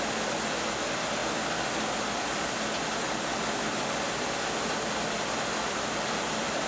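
Steady, even rushing hiss of a running Okuma Multus B300 CNC lathe, with no clicks or changes.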